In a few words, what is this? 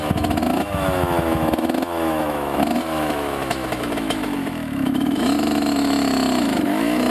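dirt bike engine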